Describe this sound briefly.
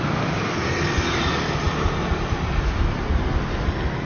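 Street traffic: motorbikes and cars passing.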